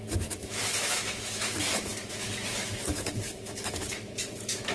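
Meat cleaver scoring a whole raw fish on a wooden cutting board: scattered knocks of the blade against the board and wet cutting through skin and flesh.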